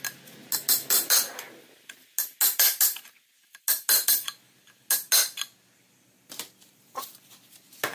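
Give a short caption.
Metal paint can being handled and set down, giving a series of short metallic clinks and knocks in several quick groups.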